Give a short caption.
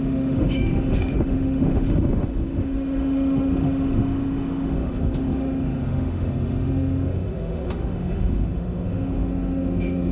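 Excavator's diesel engine running steadily while working its hydraulics, its note shifting slightly a few times, with a few light clicks.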